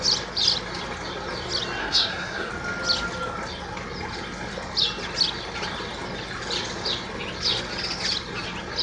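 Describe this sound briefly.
Small birds chirping.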